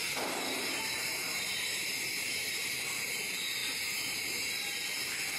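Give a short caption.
Steady background hiss.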